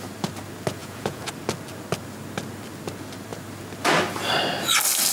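A few faint, scattered knocks and shuffles, then about four seconds in a water tap sputters open and water gushes steadily and loudly into a basin.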